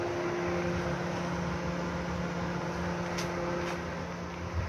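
VW Parati sitting with its engine running, a steady hum with two faint clicks a little past halfway.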